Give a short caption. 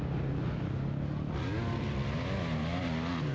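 Motocross bike engines revving hard on the track, their pitch rising and falling again and again as riders accelerate and shift.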